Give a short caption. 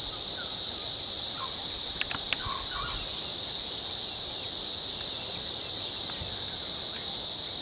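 Steady high-pitched insect chorus from the roadside forest.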